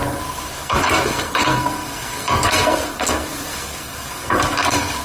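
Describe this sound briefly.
A hand-worked press bending bicycle tubing in a 3D-printed bending die, stroke by stroke.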